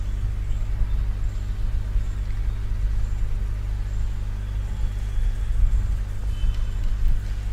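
Steady low electrical hum with a row of evenly spaced overtones, holding level throughout.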